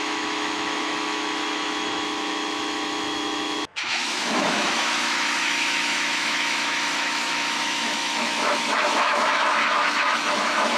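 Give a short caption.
Briggs & Stratton S1800 electric pressure washer running: a steady motor-and-pump whine under the hiss of the water jet.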